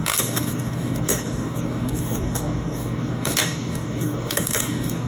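Thin laser-cut plywood sheet being handled and flexed, giving a few scattered sharp wooden clicks and taps, with a quick run of three about four and a half seconds in.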